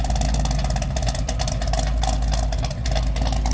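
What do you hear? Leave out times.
Classic car engine idling steadily with a deep, low rumble.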